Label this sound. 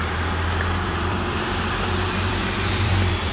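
car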